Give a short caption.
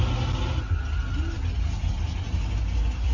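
Chevrolet Caprice convertible's V8 engine running, a steady deep exhaust rumble.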